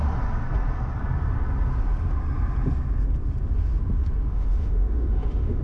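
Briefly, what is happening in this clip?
Car driving with a heavy low road rumble.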